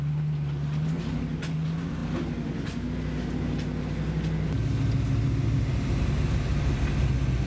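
International Harvester Scout's engine running as the truck drives along a rough trail, its pitch shifting down a little about four and a half seconds in.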